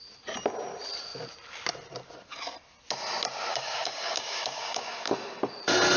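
A series of sharp metal taps, about three a second, at the stripped steel tang of a knife on a workbench. About five and a half seconds in, a bench grinder's wire wheel starts brushing rust off the tang, a steady loud rasping that is the loudest sound here.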